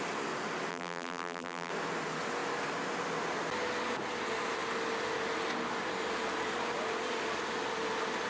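Diesel engines of a Vögele asphalt paver and a Hamm HD 75 tandem road roller running steadily while laying and compacting asphalt. A steady droning tone runs through the noise.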